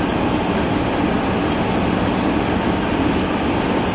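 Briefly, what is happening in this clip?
Zichai in-line marine diesel engine running steadily, a loud, even mechanical din filling the engine room.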